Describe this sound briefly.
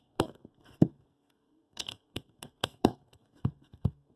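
Plastic center caps being pressed and snapped onto the centre pieces of an MF3RS3 M 3x3 speedcube.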